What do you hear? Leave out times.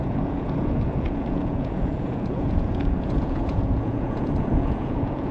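Steady wind and road noise from riding an electric bike.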